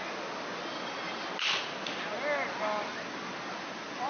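A baseball bat striking a pitched ball once, about one and a half seconds in: a sharp crack with a brief ring.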